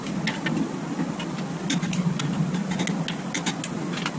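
Metal clicks from a long ratcheting wrench on engine block bolts, coming irregularly, singly and in short runs, over a steady low hum.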